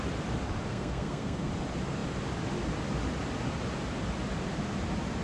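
Steady rush of water from a waterfall, an even hiss with no change.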